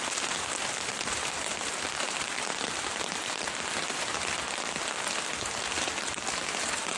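Steady rain falling on an Aqua Quest tarp overhead and on the snowy ground around it: a continuous hiss thick with the small ticks of individual drops.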